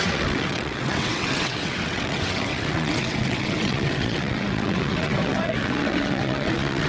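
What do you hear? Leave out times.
Several dirt bikes racing on an arenacross track, their engines revving up and down over and over, mixed together in a steady loud drone.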